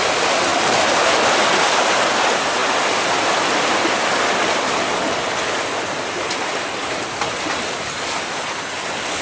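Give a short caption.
Rushing seaside noise of waves washing along a breakwater, with some wind.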